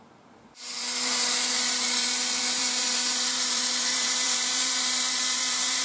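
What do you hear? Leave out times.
Two light clicks.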